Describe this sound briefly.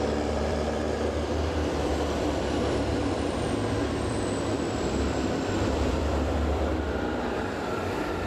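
Several farm tractors' diesel engines running at a maize silage clamp, their revs shifting as they push and tip the chopped maize.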